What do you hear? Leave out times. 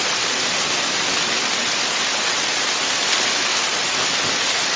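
Heavy rain falling steadily in a thunderstorm, an even, unbroken hiss of rain on the porch and the wet ground around it.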